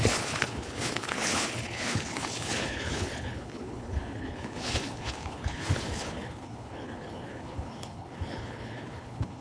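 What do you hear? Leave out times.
Footsteps pushing through brambles and dry undergrowth.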